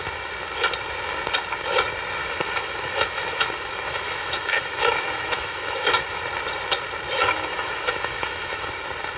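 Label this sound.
clicks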